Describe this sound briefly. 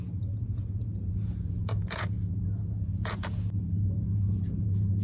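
Sharp metallic clinks of small metal objects knocking together: a few light ticks.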